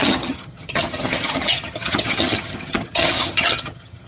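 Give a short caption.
Dungeness crab shells and a spatula clattering and scraping in a large metal pot as the crab is stir-fried, in quick irregular knocks.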